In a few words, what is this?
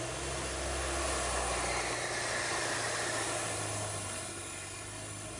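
car engine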